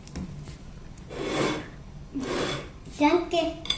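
Two soft, airy slurps from a mug of hot chocolate being sipped, then a brief high child's voice near the end.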